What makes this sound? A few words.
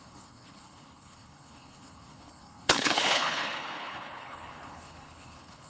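pistol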